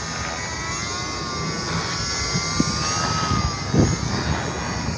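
Electric motor and propeller of an E-flite J-3 Cub model plane in flight, a steady whine that wavers gently in pitch as it passes. Low rumbling on the microphone, with a sharp thump about four seconds in.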